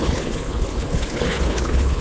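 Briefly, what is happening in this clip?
Mutton and potato curry sizzling and bubbling in an aluminium pressure-cooker pot as it is fried down over high heat, its liquid cooking off. A wooden spatula stirs it.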